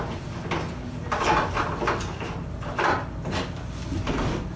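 Hard plastic rubbing and clicking in several short strokes as yellow plastic bolts are twisted by hand into a plastic play slide's ladder panel.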